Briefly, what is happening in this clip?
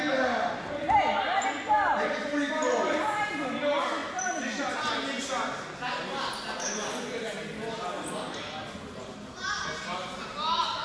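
A basketball is dribbled on a gym floor.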